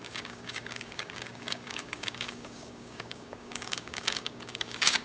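Small rolling pin rolling out cookie dough on a sheet of paper, the paper crinkling and crackling irregularly under it, with a louder crackle about four and a half seconds in.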